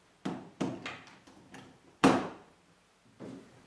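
Plastic mains plug knocking against an extension strip as it is pushed into its socket: a couple of light knocks, then one much louder clunk a little over two seconds in, and a fainter knock near the end.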